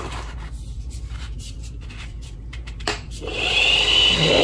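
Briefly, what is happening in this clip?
Light clicks and taps of hands on a plastic toy ball.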